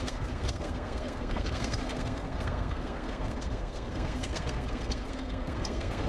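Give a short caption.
Mountain bike rolling fast downhill over loose rocky gravel: a heavy wind rumble on the camera microphone, with the tyres crunching over stones and the bike rattling in many short clicks.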